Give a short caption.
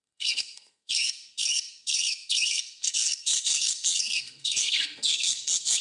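Budgerigar chirping in short, high chirps separated by brief silences.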